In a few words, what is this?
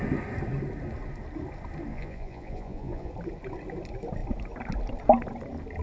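diver breathing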